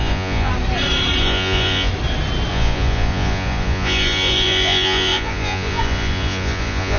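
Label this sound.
car horn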